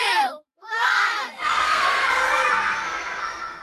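A group of children shouting the last two numbers of a countdown, "two" and "one", about a second apart, then cheering and yelling together for about two seconds before it fades out near the end.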